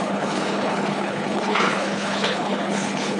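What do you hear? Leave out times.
Scattered light clicks and taps of a metal palette knife working oil paint on a stretched canvas and palette.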